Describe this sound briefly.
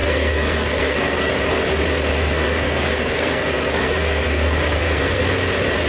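A motor running steadily: a constant low hum with a faint steady whine above it.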